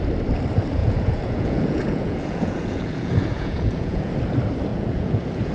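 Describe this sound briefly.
Small waves washing up onto a sandy shore, a steady rushing noise with wind buffeting the microphone.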